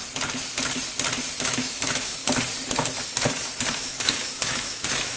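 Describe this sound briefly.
Motor-driven Lego Technic jumping robot running.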